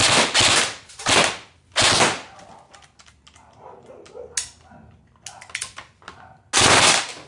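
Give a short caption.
Electric airsoft M4 rifle on a fully charged 3S LiPo firing about six short bursts of a few rapid shots each.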